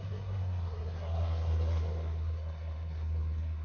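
A car engine idling: a steady low hum that drops slightly in pitch and grows louder about a second in, with a rushing noise that swells and fades over the next second or so.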